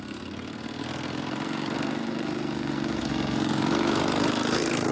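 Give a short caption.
Yamaha Bolt's 942 cc air-cooled V-twin running through a Vance & Hines Slasher full exhaust system.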